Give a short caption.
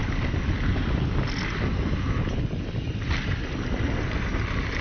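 Wind buffeting the microphone of a mountain bike's handlebar camera on a fast descent down a dirt trail, with the bike rattling over the bumps and a few sharp ticks along the way.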